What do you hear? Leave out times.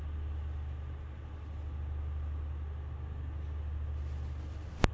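E001 'Train Suite Shikishima' pulling slowly out of the shed: a steady low drone from the train.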